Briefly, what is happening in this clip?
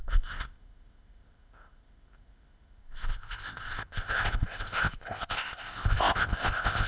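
Cloth towel rubbing and scraping over a GoPro HERO3 right at its microphone as it is dried by hand, giving dense, close handling noise with many small clicks.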